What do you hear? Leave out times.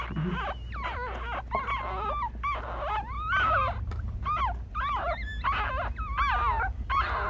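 Newborn Yorkshire terrier puppies, a day old, squeaking and whimpering: a steady run of short, high, wavering cries, one after another.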